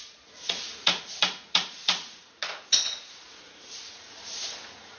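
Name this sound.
hammer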